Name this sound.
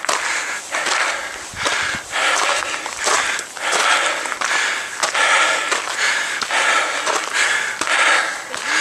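breathing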